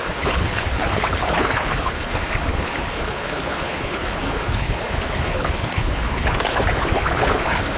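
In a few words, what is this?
kayak paddle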